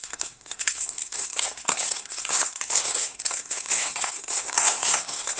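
Packaging of a diamond-painting kit's bags of resin drills crinkling and crackling as it is handled, an irregular run of rustles.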